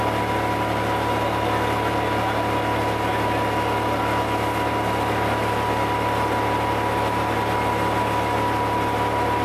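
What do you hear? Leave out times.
GM TDH-5303 transit bus's diesel engine running steadily, with a steady high whine over the engine note.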